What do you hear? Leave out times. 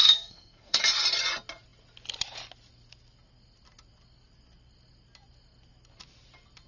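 Metal hand tools clinking and clattering on a rusty steel baseplate: a steel try square is set aside and a steel tape measure is drawn out.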